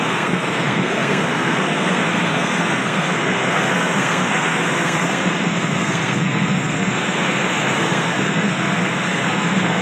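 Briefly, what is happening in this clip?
Steady, loud roar of storm wind and driving rain, unbroken throughout.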